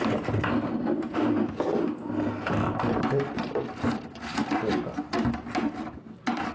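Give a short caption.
Irregular rubbing, scraping and knocking as a clear plastic cup and speaker wire are handled right at the microphone.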